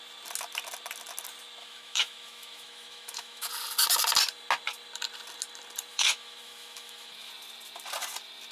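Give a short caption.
Irregular rubbing and scraping on a wooden end-grain cutting board.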